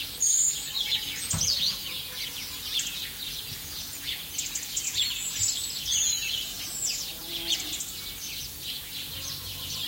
amb - outdoor rooster cows
forest, field-recording, galiza, farm, ambiance, nature, rooster, birds